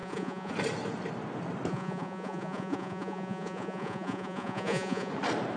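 City street noise: a steady background of traffic and urban hum, with a few sharp knocks, about a half and one and a half seconds in and two louder ones near the end.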